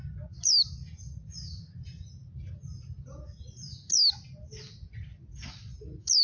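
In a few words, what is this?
white-eye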